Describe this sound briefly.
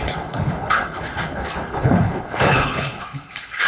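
Eggs being cracked against the rim of a stainless steel mixing bowl: several sharp taps.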